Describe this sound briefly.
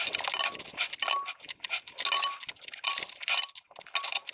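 Irregular metallic clinking and rattling from a dog's camera vest and its fittings as the dog runs, coming in quick clusters and jolts without a steady rhythm.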